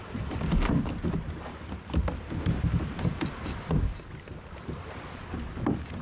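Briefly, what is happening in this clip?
Water sloshing and swishing around a pedal kayak moving on the sea.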